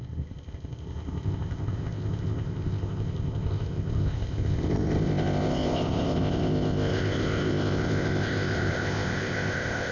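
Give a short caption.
ATV engine idling.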